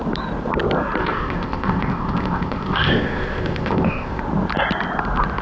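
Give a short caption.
Bicycle riding over a wet, leaf-strewn paved trail: a continuous rushing noise of tyres on wet pavement and wind on the microphone, with many sharp clicks and knocks as the bike and camera jolt over bumps.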